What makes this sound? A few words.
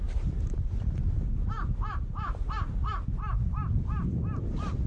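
bird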